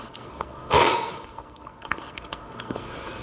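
A short, loud slurp of brewed coffee sucked from a cupping spoon about half a second in, the way cuppers spray coffee across the palate to taste it, followed by faint small clicks.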